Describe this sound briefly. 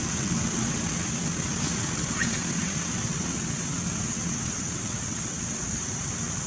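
Steady outdoor background noise: a constant high hiss over a low rumble.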